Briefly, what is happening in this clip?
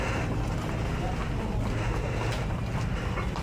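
Store ambience: a steady low hum with faint, indistinct voices and scattered small clicks and knocks.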